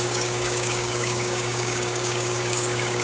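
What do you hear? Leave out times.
Aquarium filter running: a steady hum under an even trickle of water.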